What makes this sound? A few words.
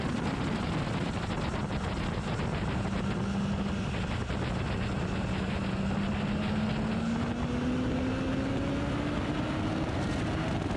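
motorcycle engine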